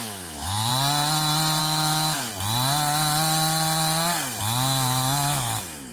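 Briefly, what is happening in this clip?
Gasoline chainsaw ripping lengthwise along a squared log into boards.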